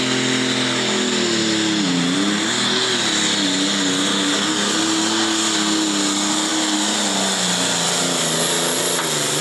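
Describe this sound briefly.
Turbocharged diesel engines of pro stock pulling tractors at full throttle, each dragging a weight-transfer sled, with a high turbo whistle over the engine. The engine pitch sags and wavers as the sled loads it down.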